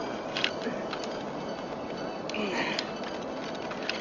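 A few sharp clicks from a lineman's hand-operated lever hoist as its handle is worked, over a steady background hiss.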